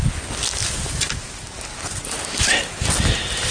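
Footsteps, a few irregular steps, over a low rumble from the handheld camera being carried.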